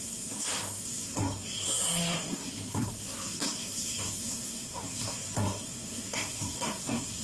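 About five sharp knocks and taps of small glass jars being picked up, handled and set down on a table, with a brief rustle about one and a half seconds in. A low steady hum runs underneath.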